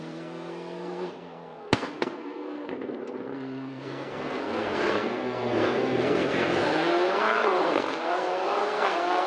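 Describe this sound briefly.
Rally car engines at full throttle: one car pulls away through several upshifts, the engine note dropping at each gear change.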